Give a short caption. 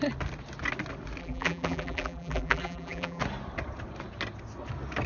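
Footsteps of several people climbing wooden stairs: a string of irregular knocks, over a low rumble.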